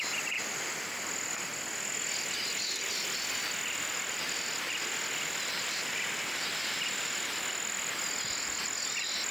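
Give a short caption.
Insects droning on one steady high note over a faint outdoor hiss, with a few short chirps scattered through.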